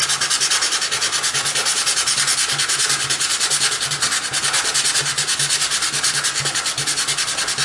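A small piston being rubbed in quick, even strokes on fine 400–600 grit sandpaper, a steady rhythmic scratching. It is being sanded down to ease its too-tight fit in a glass test-tube cylinder.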